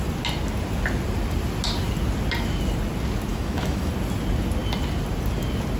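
Open-hearth wood fire crackling, with a few sharp, irregular pops over a low steady rumble. Faint short high chirps, like a small bird's, repeat through it.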